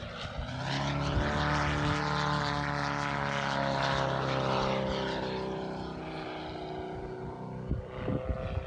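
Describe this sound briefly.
Valach 420 petrol engine of a large-scale Yak 54 model aerobatic plane running in flight, its pitch rising and falling as the plane manoeuvres overhead.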